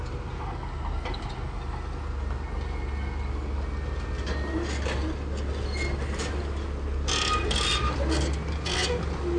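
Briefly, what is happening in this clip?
Shantui crawler bulldozer's diesel engine running steadily under load, with the steel tracks clanking and squeaking as it pushes sand.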